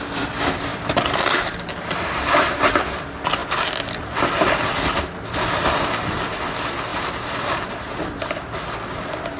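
Thin clear plastic bag crinkling and rustling in irregular bursts as it is pulled over stacked styrofoam food containers and knotted at the top, with one sharper crackle about one and a half seconds in.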